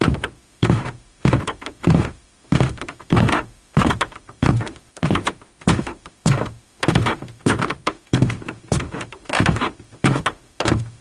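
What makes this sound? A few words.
percussion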